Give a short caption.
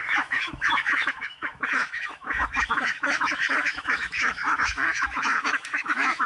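A large flock of domestic ducks quacking non-stop, many calls overlapping into one continuous din.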